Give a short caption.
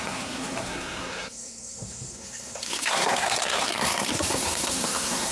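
A car tyre rolls over a watermelon half, cracking the rind and squashing the flesh. After a short quieter stretch, the tyre crushes plastic cups full of soda.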